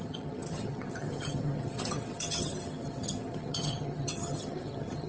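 Plates and cutlery clinking as fried snacks are served out onto small plates: a scatter of short, sharp clinks, the loudest about two and a half seconds in.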